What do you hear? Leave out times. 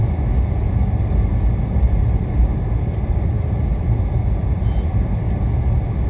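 Steady low rumble inside a moving car's cabin: tyres running over a snow-covered road, with the engine under it. A few faint ticks sound now and then.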